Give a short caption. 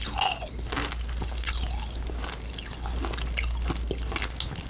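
Close-miked wet chewing and mouth smacking, with many small irregular clicks and crunches from eating grilled fruit, over a steady low hum.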